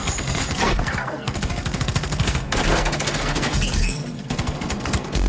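Long bursts of rapid automatic machine-gun fire in a film action sound mix, broken by brief pauses about two and a half and four and a half seconds in.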